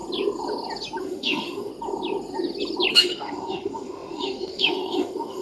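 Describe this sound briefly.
Dawn chorus of many birds: dense, repeated chirps and calls, with three sharp, louder calls standing out, over a steady low drone.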